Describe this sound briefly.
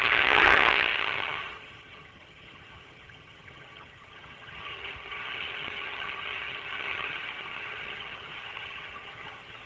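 Sea surf on a sandy beach: waves breaking and washing up the shore, swelling and falling back several times.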